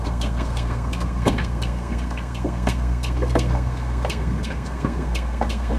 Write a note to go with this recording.
squeaking pontoons and whipping ropes on a yacht